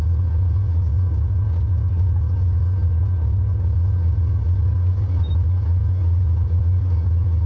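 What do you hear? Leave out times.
Tractor engine running steadily under load while pulling a large square baler, a loud, constant low drone heard from inside the cab.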